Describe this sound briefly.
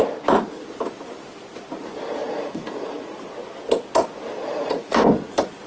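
Steel parts of an old lathe tailstock clicking and knocking as the hub and its lever handle are worked by hand, with faint rubbing between the clicks.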